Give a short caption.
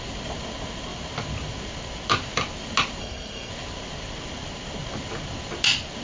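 Small plastic clicks and taps from the SJ4000 action camera's housing parts being handled and pressed together, scattered and irregular.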